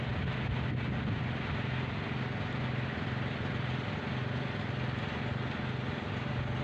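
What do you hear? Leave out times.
Kolecer, wooden propellers on tall bamboo poles, spinning in strong wind and giving a steady, evenly pulsing hum over a constant rush of wind.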